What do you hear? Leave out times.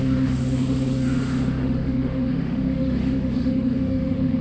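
A low, steady sustained drone of a few held tones, like a dark ambient film-score pad.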